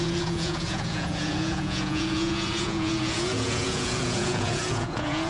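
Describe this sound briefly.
Drift car's engine held at high revs while sliding, its pitch wavering up and down as the throttle is worked.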